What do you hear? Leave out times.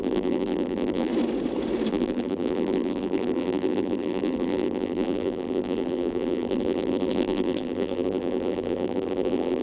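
Classic luge board's wheels rolling fast on asphalt, a roar that builds as the board gathers speed.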